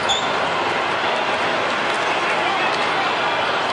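Steady background noise of a basketball arena on a TV broadcast, with one brief high chirp shortly after the start.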